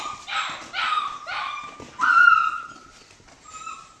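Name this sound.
dog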